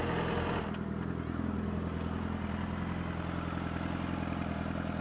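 Yamaha YZF-R6's inline-four engine running steadily at low revs as the bike rolls slowly. A hiss over it drops away about half a second in.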